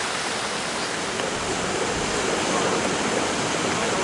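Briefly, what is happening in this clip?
Steady rushing of a waterfall pouring down rock slabs, an even white-noise wash with no change in level.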